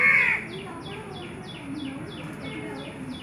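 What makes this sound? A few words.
crow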